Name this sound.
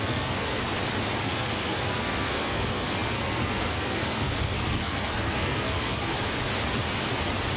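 waterfall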